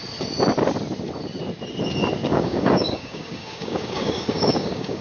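Indian Railways ICF passenger coaches rolling slowly past with the brakes on: brake blocks squealing on the wheels in several short, high, thin tones that come and go over the rumble and clatter of the wheels on the rails.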